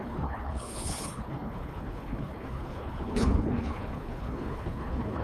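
Low rumble of a moving fat bike's tyres on the pavement and wind on the handlebar-mounted camera, with a brief high hiss about a second in and a knock about three and a half seconds in.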